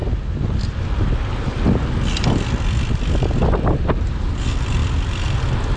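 Wind buffeting the camera's microphone during a ride, a loud steady low rumble, with a few short knocks or rattles about two seconds in and again near four seconds.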